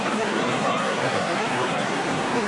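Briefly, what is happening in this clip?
Steady interior noise inside a JR East E233-series electric car: an even rushing hiss with a faint constant low hum, with no motor whine rising or falling and no rail-joint clicks.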